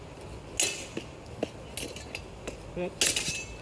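Sparring longswords clashing: one sharp, ringing clash about a second in, the loudest, then a quick flurry of clashes near the end, with lighter knocks between.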